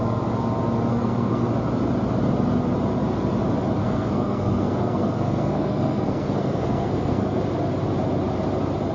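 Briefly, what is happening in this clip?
Steady heavy drone of Hino 500 dump trucks' diesel engines running hard side by side.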